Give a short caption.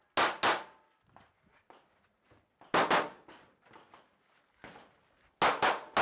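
Handgun shots, about twenty in all, fired singly, in pairs and in quick strings of three or four.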